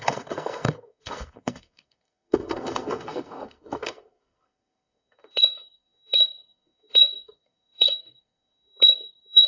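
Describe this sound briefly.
Cardboard toy packaging being handled, with scraping, rustling and clicks as the box is opened.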